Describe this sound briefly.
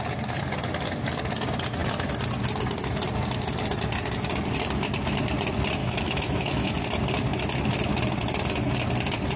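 Pro Street drag cars' big-block racing engines running loud and hard through burnouts at the starting line, a steady, fast crackling drone.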